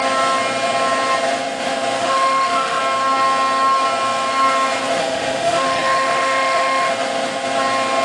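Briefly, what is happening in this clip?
Brother CNC machining centre milling 6061 aluminium with a 3-flute carbide end mill at high spindle speed under flood coolant: a steady high-pitched cutting whine over the hiss of coolant spray.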